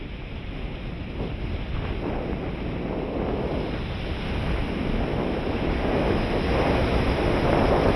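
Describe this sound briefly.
Rushing wind noise from air streaming over a camera mounted on the wing of a flying radio-controlled glider.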